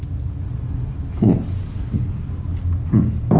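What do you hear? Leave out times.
A stemmed beer glass set down on a table.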